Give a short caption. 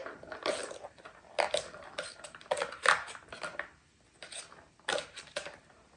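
Plastic balls rolling and clattering around the tracks of a three-tier cat track-ball tower as kittens bat them, in irregular bursts of rattling with sharp clicks, separated by short quiet gaps.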